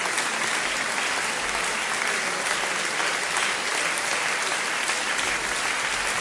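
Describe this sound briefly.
Concert audience applauding steadily, a dense, even clapping.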